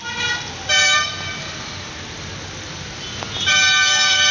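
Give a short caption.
Busy road traffic with vehicle horns honking repeatedly.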